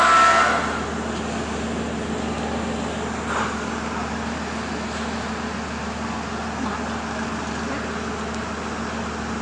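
A Sri Lanka Railways S13 diesel multiple unit's horn, a loud chord of several tones, cuts off about half a second in. It is followed by the steady low hum of the set's diesel engine running.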